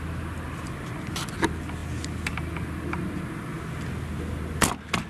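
Claas Jaguar 970 forage harvester chopping maize, heard as a steady low drone. A few sharp knocks cut through it, once about one and a half seconds in and twice in quick succession near the end.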